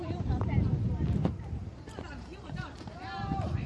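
People talking and calling out, with wind buffeting the microphone and making a low rumble, strongest in the first second and a half.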